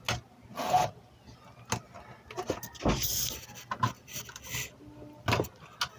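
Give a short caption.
Hands handling the wiring and circuit board inside an opened CRT television chassis: scattered clicks, taps and brief rustles of wires and plastic.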